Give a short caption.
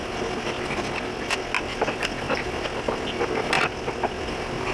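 Scattered small clicks, ticks and clatter of a screwdriver taking Phillips-head screws out of a car instrument-cluster bezel and gauge housing, with loose screws and parts set down on a wooden table, over a faint steady hum.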